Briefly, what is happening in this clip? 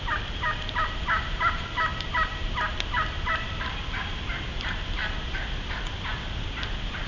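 Wild turkey calling faintly.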